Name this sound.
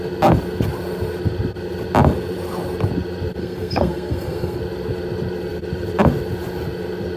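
embroidery needle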